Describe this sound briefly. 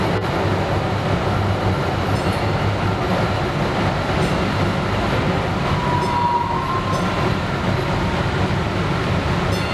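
Steady rumble of a DART light-rail car running along the track, heard from inside the car.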